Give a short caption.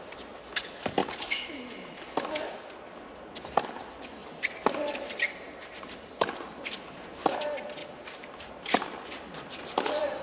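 A tennis rally on a hard court.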